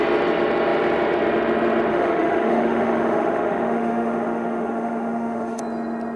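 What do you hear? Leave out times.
Large suspended gongs being played, a dense, sustained shimmer of many overlapping ringing tones.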